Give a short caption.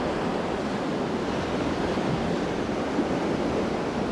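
Steady rush of river water, with wind on the microphone.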